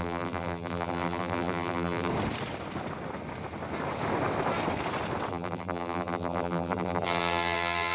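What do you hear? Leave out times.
Steady wind and running noise from riding in a moving road vehicle.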